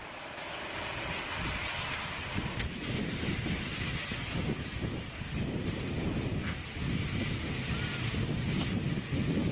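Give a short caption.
Gusty wind buffeting the microphone, with stretches of steady hiss from steam locomotives standing in steam.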